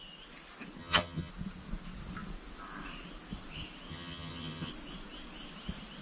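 A high animal chirp repeated about three times a second, with low knocks and rumbling, and one sharp click a little over half a second in.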